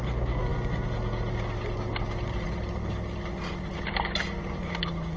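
Ram TRX pickup's supercharged V8 and tyres droning steadily, heard from inside the cab while driving, with a few faint clicks.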